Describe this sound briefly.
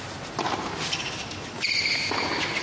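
A long tennis rally on a hard court.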